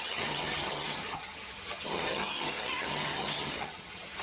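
Rotary pre-made pouch packing machine running, filling potato-chip doypacks: a steady motor hum under clattering machine noise and short hisses of air, swelling and dropping in a working cycle about every two and a half seconds.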